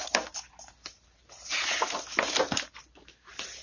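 Pages of a hardcover picture book being turned: paper rustling and crinkling in a few short scrapes, with a longer rustle in the middle.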